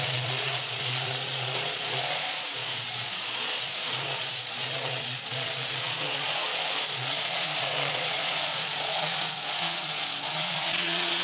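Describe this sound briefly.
Electric angle grinder with a sanding pad running steadily while it sands a carved wooden panel, its hum wavering a little as the pad works the wood.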